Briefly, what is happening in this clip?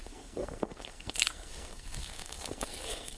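Close-miked eating sounds of a woman chewing and biting a green cream-filled cake, picked up by a clip-on microphone: irregular wet mouth clicks and smacks throughout.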